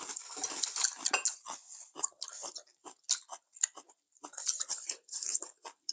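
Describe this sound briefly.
Close-miked chewing and mouth sounds of two people eating hot goat-meat stew, with small clicks of chopsticks and spoons on earthenware bowls.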